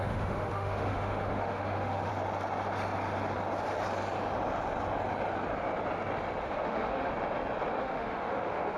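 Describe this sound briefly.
Beef steaks sizzling steadily in hot oil in a frying pan on a camping gas stove.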